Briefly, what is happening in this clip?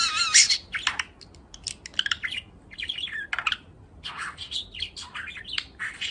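Eight-month-old male budgerigar chirping and warbling: a long run of short, high chirps and chatter.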